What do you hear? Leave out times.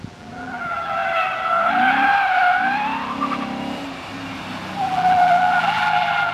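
BMW E36 with a swapped-in V8, driven hard through the corners.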